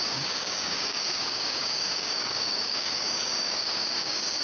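Steady, high-pitched chorus of forest insects buzzing without a break, with a few faint clicks.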